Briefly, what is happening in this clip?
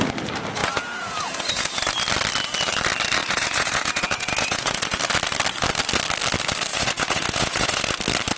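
Fireworks on a wooden frame crackling and popping densely as they spray sparks.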